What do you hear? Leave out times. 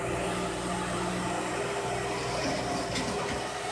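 Bobcat S300 skid-steer loader's diesel engine running with a steady drone.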